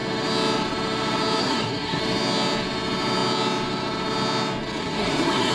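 Chromatic button accordion holding a dense, droning chord of many notes at once, swelling and easing roughly once a second.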